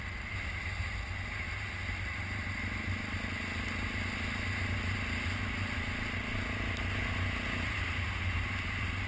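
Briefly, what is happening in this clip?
BMW G650GS Sertao's single-cylinder engine running under way on a dirt road. Its note steps up and down a few times as the throttle and gears change, over a steady low rumble.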